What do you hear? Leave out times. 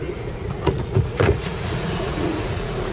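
Steady low rumble of a vehicle's engine heard inside the cab.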